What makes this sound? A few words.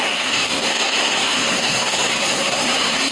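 TIG welder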